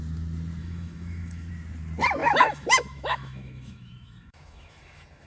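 A small dog, a papillon, gives a quick run of about five short, high yaps a little over one and a half seconds in. Under it there is a low steady hum that fades out about three and a half seconds in.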